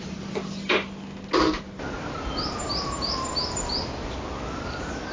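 Two sharp knocks over a low steady hum, the second the loudest, then a sudden change about two seconds in to woodland ambience. There a bird gives a quick run of about six high falling chirps, and a faint siren wails in the distance, falling and then rising.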